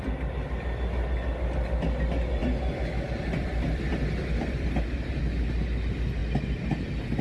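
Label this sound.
train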